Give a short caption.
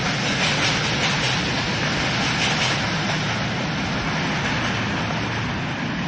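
Regional passenger train running past: a steady, loud rail rumble.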